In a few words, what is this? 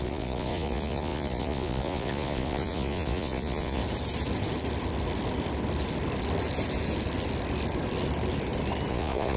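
fish splash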